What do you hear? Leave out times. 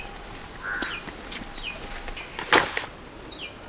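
Birds chirping in short, falling notes several times.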